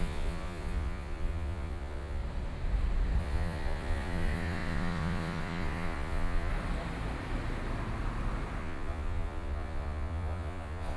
Bus stationStanding on the roadside, Traffic Sound, Very hot weather
Sony PCM D50+ Soundman OKM II
Keelung City, Nuannuan District, 暖暖區公所